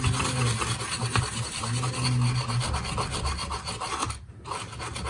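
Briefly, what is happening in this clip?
Scraping and rubbing of hand tools working on a circuit board.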